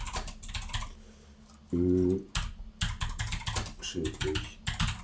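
Typing on a computer keyboard: a quick, uneven run of key clicks as a web search is typed in.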